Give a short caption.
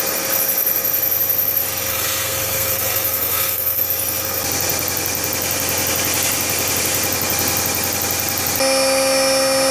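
Benchtop milling machine running.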